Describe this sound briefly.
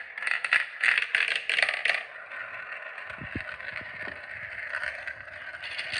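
Glass marbles rolling through a translucent plastic marble run's tubes, spirals and funnels: a continuous rolling rattle full of clicks and clacks as marbles drop and strike the plastic.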